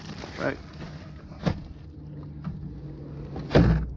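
A low steady hum with a sharp click partway through and a loud, dull thump near the end.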